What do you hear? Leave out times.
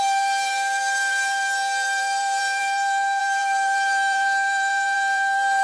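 Federal Signal 2001-130 electromechanical rotating siren sounding a steady single-pitch tone.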